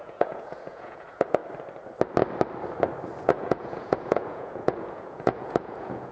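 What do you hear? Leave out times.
Fireworks display.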